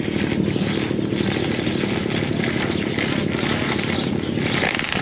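Remote-control toy spider's small motor and plastic legs buzzing and clattering steadily while a puppy mouths it. A few louder bursts of rattling come near the end.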